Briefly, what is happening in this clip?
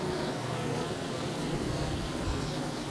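Outdoor ambience: small birds chirping repeatedly over a steady low hum and background noise.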